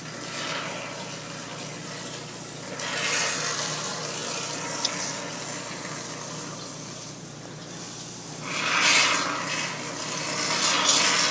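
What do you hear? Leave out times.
Great Stuff Gaps and Cracks polyurethane spray foam hissing out of the can in several long spurts.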